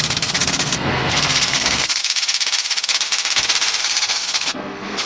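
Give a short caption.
Sandpaper rubbed by hand in quick back-and-forth strokes over a plumb bob, a dry rasping scratch that stops briefly several times between runs of strokes.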